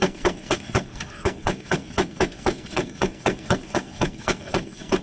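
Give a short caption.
Hand-cranked Gatling gun firing a sustained burst.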